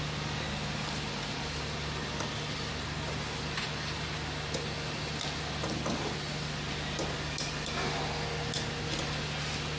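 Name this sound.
screwdriver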